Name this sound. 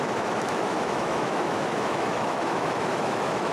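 river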